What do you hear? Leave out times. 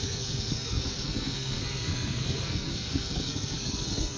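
Laser cutting machine running while it cuts a sheet of mirror acrylic: a steady hum with a hiss over it and no clear breaks.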